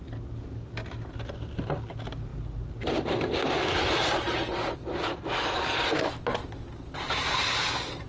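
Cardboard packaging being handled: card flaps unfolded and boxes slid against each other, rubbing and scraping in three bursts, with a few sharp taps of card against card.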